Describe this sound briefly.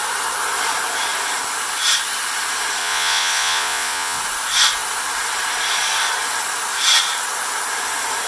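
Airbrush spraying black paint.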